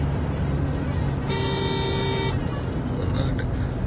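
Steady low rumble of a car on the move, with a vehicle horn sounding one steady honk of about a second near the middle.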